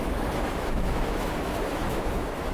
rain on barn with tin roof - Propach, rain on barn with tin roof
inside recording, june 1, 2008 - project: "hasenbrot - a private sound diary"